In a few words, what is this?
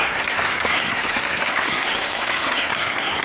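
applause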